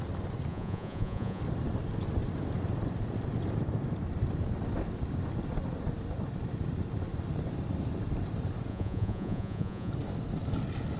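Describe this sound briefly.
Motorcycle ridden over a rough dirt road.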